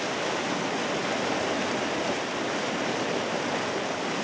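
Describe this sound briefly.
A river in flood rushing steadily over a low dam and through whitewater rapids, a loud, unbroken rush of water.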